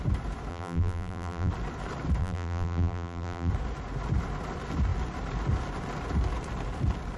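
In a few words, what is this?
windshield wiper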